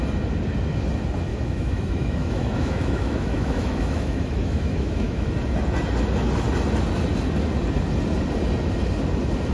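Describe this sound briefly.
A train rolling past at steady speed, its wheels running on the rails, loud and unbroken throughout.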